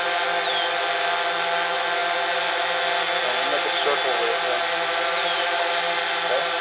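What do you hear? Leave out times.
Quadcopter drone propellers humming in a hover: a steady, layered whine that dips slightly in pitch now and then as the motors adjust.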